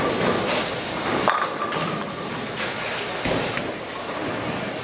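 Bowling alley din: a bowling ball rolling down the lane and pins clattering, with several sharp knocks and crashes. The loudest knock comes about one and a half seconds in, and a deep thud about two seconds later, over a constant background of rumble and voices.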